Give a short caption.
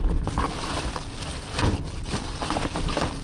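Plastic bags and cardboard rustling and crinkling as hands rummage through a packing box, with sharp crackles and a few knocks.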